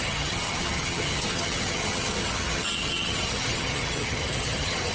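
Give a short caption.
Busy street ambience with a steady low traffic rumble. A few sharp clinks of a steel ladle against steel serving pots break through it.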